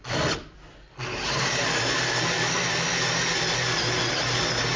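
Power drill on its slowest speed cutting a 38 mm hole: a short blip of the trigger, then from about a second in a steady run with a thin whine.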